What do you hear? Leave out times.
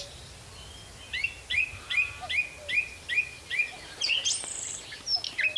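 Common nightingale singing loud, varied phrases of rapid repeated notes, whistles and buzzy rattles, with a common cuckoo calling faintly and repeatedly underneath.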